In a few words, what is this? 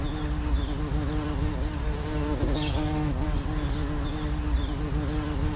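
bee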